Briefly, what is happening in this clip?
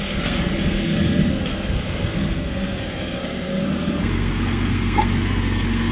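Tractor engines running steadily at work.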